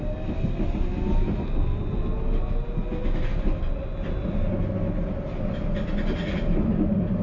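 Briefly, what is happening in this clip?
Alstom Citadis tram heard from inside the car.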